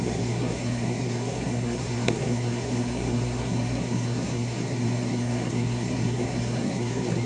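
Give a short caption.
Steady low hum of room tone, with a few faint clicks here and there.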